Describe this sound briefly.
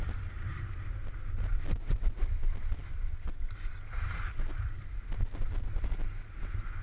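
Wind buffeting the microphone of an action camera while skiing downhill at speed, a heavy steady rumble.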